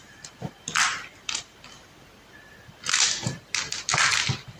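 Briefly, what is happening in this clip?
Kittens playing on a carpet: irregular bursts of scuffling, scratching and rustling from paws pouncing and skidding.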